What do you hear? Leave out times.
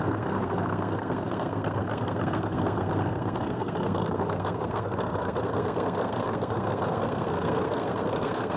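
Drag race car's engine running loud and rough.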